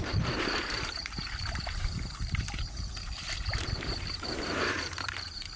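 Water sloshing and splashing around a floating net fish pen in a pond, swelling near the start and again about four and a half seconds in, over a low rumble of wind on the microphone.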